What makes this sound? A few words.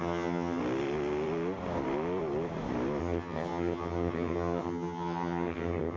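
motorcycle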